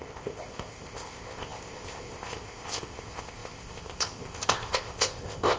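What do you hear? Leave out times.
Close-miked chewing and biting of meat curry eaten by hand.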